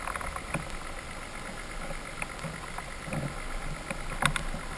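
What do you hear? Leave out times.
Muffled underwater sound picked up through a camera's waterproof housing: a steady low rumble with a faint hum, broken by a few sharp clicks and soft irregular thuds.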